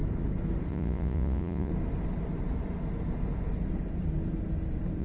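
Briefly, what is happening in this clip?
Mercedes-Benz OM 457 LA straight-six diesel of an O-500MDA bus running steadily, with a faint, even high whine above the engine note.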